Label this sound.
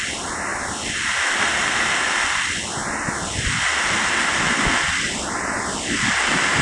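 static noise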